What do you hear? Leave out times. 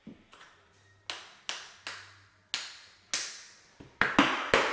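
An open hand slapping down on large porcelain floor tiles set with self-levelling clips and wedges.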